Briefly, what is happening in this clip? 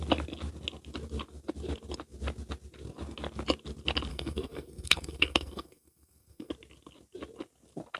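Close-miked chewing and wet mouth sounds of soft fruit mochi with whipped cream.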